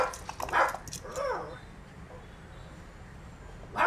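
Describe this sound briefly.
A dog barking.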